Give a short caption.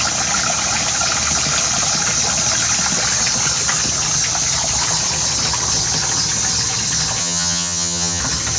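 Steady splashing and trickling of running water in a fish pond.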